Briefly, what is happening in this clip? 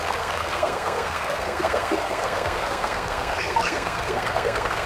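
Stream water flowing and splashing over rocks in a steady rush, with occasional short high chirps.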